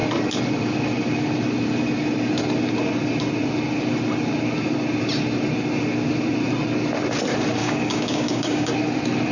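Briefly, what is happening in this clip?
Kittens playing on a tile floor.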